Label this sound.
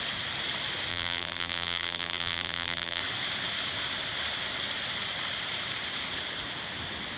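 creek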